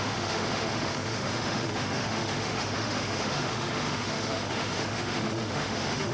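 Race truck's engine idling steadily, heard from inside the cab.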